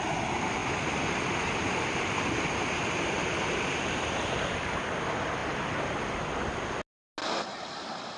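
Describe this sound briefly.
Muddy floodwater rushing and churning over a concrete edge, loud and steady.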